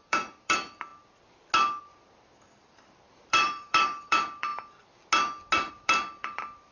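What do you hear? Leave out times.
Hand hammer striking a glowing bar of square mild steel on an anvil to chamfer its edges. The blows come in quick groups of three to six, with short pauses between groups. Each blow sets the anvil ringing with a clear metallic tone.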